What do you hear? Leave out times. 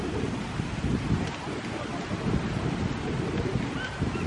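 Wind buffeting the camera microphone outdoors, an uneven low rumble.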